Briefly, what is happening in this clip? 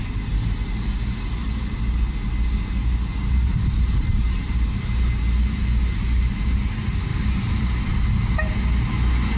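HŽPP class 7122 diesel railcar running in along the platform.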